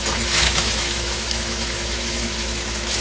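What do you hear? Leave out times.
Sliced peppers and onions frying in butter in a skillet, a steady sizzle with several brief surges of louder sizzling as shredded raw cabbage is put into the pan.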